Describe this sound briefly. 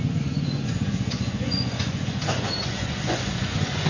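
A steady low rumble.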